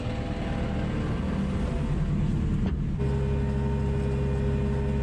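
Compact track loader's engine running close by; after a short knock about two and a half seconds in, the throttle is raised and the engine settles at a higher, steady speed.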